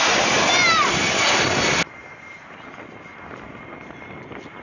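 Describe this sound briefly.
Jet airliner engines at takeoff power.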